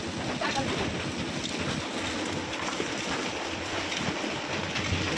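Steady machinery noise of a rusk bakery's production floor, with light clatter throughout.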